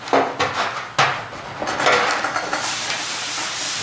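A hand-held metal body tool knocks sharply against a car's metal trunk lid a few times. From about two seconds in it is rubbed steadily across the panel, a continuous scraping as the dent area is worked down.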